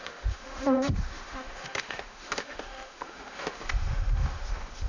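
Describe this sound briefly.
Honey bees buzzing in a steady, many-toned hum from an opened hive whose frames are crowded with bees, worked without smoke.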